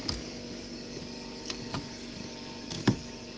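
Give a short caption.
A long-handled pry bar levering a wooden fascia board off the rafter tails: scattered knocks and creaks of wood and nails giving way.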